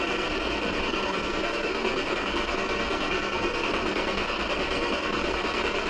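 Steady hiss of radio static from a handheld spirit box, a ghost-hunting radio device, held open for a spirit's reply. No clear words come through it.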